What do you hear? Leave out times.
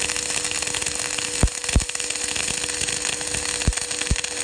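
Electric arc welding on steel channel.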